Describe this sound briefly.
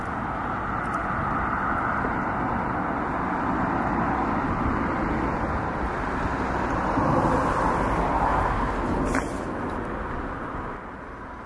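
Fireworks display heard from a distance: a steady wash of outdoor noise that swells a few times.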